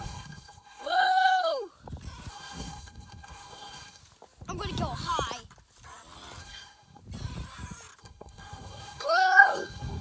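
A swing in motion: wind rumbling on the handheld phone's microphone in gusts as it swings, with long, high squeals that rise and fall in pitch, loudest about a second in and again at the very end.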